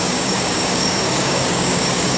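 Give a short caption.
Lockheed C-130 hurricane-hunter aircraft with its four turboprop engines running: a steady high turbine whine over a low propeller hum.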